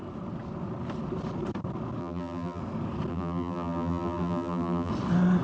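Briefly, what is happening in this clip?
Engine and road noise of a Thaco Mobihome sleeper coach heard from inside the cabin while it drives, a steady hum that slowly grows louder.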